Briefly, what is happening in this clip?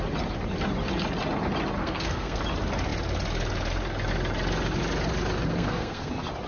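Diesel engine running with a knocking idle.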